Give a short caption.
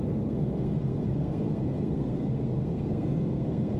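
Steady, loud cabin drone inside a Boeing 757-200 during its climb: the jet engines and the airflow over the fuselage, deep and even, with no change in level.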